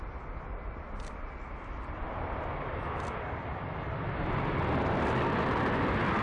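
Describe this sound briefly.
Airbus A380-800 jet engines on the landing rollout.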